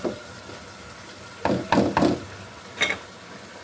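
Wooden spatula stirring chicken in masala gravy in a nonstick pan: a few sharp knocks and scrapes against the pan, three close together near the middle and one more about three seconds in, over a steady sizzle of the simmering gravy.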